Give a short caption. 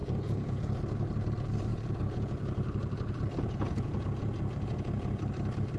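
Outboard motor running steadily at low trolling speed, an even low hum, with a couple of faint clicks from handling gear on deck.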